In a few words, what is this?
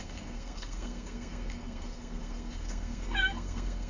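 cat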